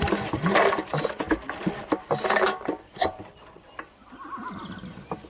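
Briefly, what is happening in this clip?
Bamford SD3 single-cylinder diesel stationary engine being hand-cranked with its starting handle, turning over without firing: irregular clanks and puffs of air.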